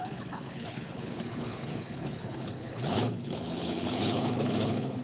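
Large 1970s American car's engine running at low speed as the car rolls slowly by, with a brief rev about two and a half seconds in and the engine a little louder for the next couple of seconds.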